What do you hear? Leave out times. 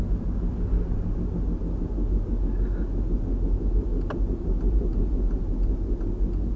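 Car driving, heard from inside the cabin: a steady low engine and road rumble.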